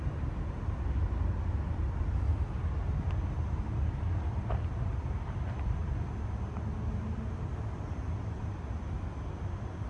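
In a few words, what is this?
jet airliner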